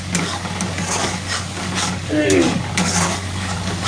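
A spatula stirring and scraping through thick masala paste in a steel kadhai, with repeated short scrapes and knocks against the metal, over the steady sizzle of the paste frying in oil. The tomato-spice masala is in its last stage of frying, cooked down until the oil separates at the edges.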